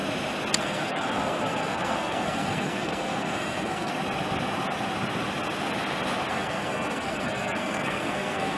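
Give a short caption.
Jet engines of a twin-engine airliner running steadily on the ground, a continuous rumble and hiss.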